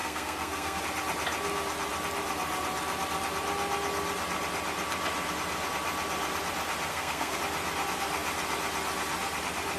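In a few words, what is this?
diesel engine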